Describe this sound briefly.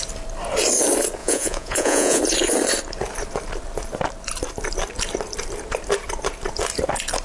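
Close-miked chewing of thick rice noodles in chilli sauce, a steady run of small wet clicks, broken several times by louder slurps as noodles are sucked into the mouth.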